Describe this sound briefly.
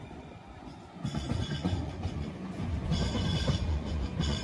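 Alstom Citadis Regio light-rail tram passing close by on ballasted track.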